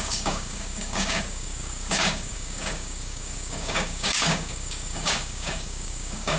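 Plastic bottles on a wooden treat-dispenser frame knocking and rattling as a dog noses them round on their rod: a few sharp clacks at irregular gaps of a second or two, the loudest about four and a half seconds in.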